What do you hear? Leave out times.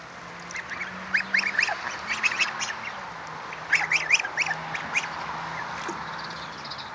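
Chinese goslings peeping: many short, high chirps coming in quick clusters, over a faint steady low hum.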